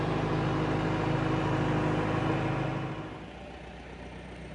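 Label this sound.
backhoe engine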